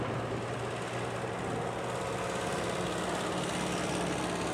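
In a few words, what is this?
tractor engine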